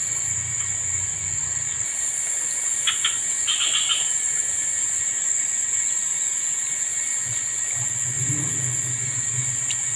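Steady, high-pitched insect chorus, with a cluster of short chirps about three to four seconds in. A low hum is there in the first two seconds and returns past the middle.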